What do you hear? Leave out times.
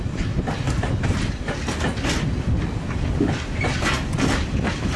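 Freight train of open-top wagons rolling past, a low rumble with the wheels clicking over rail joints in a steady clickety-clack.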